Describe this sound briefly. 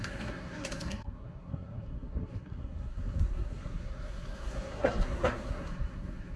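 City street traffic.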